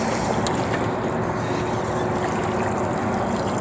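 Steady wind and water noise with a faint low hum underneath.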